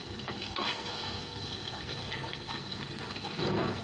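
Gram-flour-battered chicken pieces deep-frying in hot oil, a steady sizzle with crackling, while a metal slotted spoon stirs and turns them. There are a few sharper clicks of the spoon against the pan, the loudest about a second in and at the very end.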